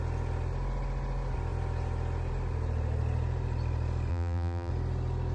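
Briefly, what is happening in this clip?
Kubota L2501 compact tractor's three-cylinder diesel engine running steadily as the front loader digs into clay.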